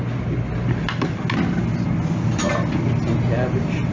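Busy restaurant buffet background: a steady low hum and faint voices, with two sharp clinks of metal a little after a second in.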